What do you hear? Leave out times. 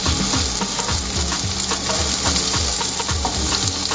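Vegan crispy chicken pieces, bell pepper and onion sizzling in grapeseed oil in a nonstick frying pan, stirred with a wooden spatula that scrapes and knocks against the pan. A steady frying hiss.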